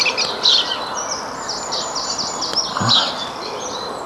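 A small bird chirping in quick repeated high notes over a steady background hiss, with a short low sound about three seconds in.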